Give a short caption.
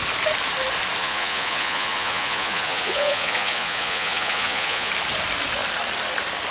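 Steady hiss of falling, splashing water, with a few faint brief tones over it.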